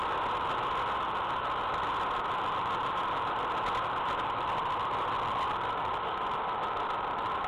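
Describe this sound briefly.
Steady, loud whirring rumble of a model train running on its track: the locomotive's small electric motor and gearing, with the wheels rolling over the rails, picked up close by a camera riding on the train.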